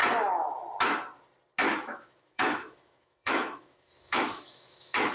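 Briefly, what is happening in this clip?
Steel king pin being hammered down through a Ford Cargo 1721 front axle's steering knuckle with a drift.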